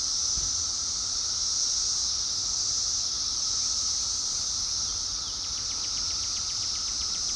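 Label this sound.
cicadas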